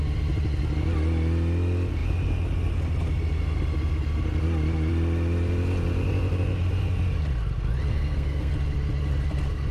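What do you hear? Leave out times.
Yamaha FZ1's inline-four engine running at low road speed.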